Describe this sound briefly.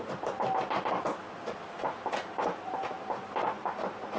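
Two-handled fleshing knife scraping fat and flesh off a beaver hide stretched over a fleshing beam.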